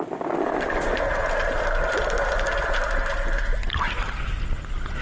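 Sea water ambience: a low rumble with watery gurgling, and one short falling squeak about four seconds in.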